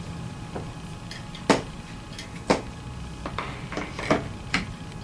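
Scattered sharp clicks and light metal taps from handling a Mossberg 535 pump shotgun as its barrel is fitted back over the magazine tube, with the magazine plug just seated in the tube. The two loudest clicks come a little under two seconds in and near three seconds in.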